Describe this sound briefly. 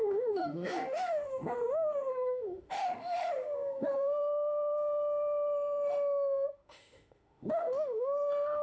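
Dachshund howling in three long calls: the first wavers up and down, the next two are held steady on one pitch.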